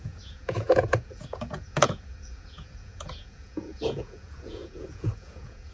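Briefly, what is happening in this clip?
Scattered light clicks and taps from handling.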